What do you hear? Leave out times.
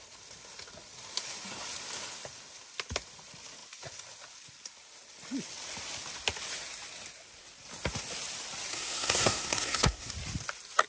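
Leaves and branches rustling and twigs snapping as an African elephant tugs and shakes a small tree to pull it up by the roots.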